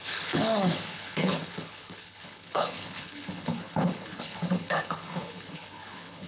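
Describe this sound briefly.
A wooden spoon stirring jollof rice in a large metal pot on the stove, with a low sizzle from the cooking rice and scattered knocks of the spoon against the pot.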